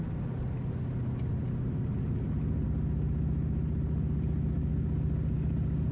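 The 1967 Pontiac Firebird's 400 cubic-inch V8 running at a steady cruise, heard from inside the cabin. About halfway through, the exhaust grows louder as the exhaust cutouts open.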